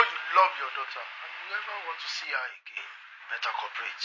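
Speech only: a caller's voice heard over a telephone line, thin and band-limited, talking steadily with short pauses.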